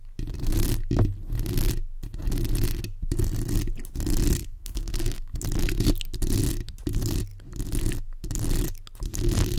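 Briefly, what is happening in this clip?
Long acrylic fingernails and fingertips scratching directly on the bare metal mesh grille of a Blue Yeti USB microphone, heard close-up as a deep, rumbling scrape.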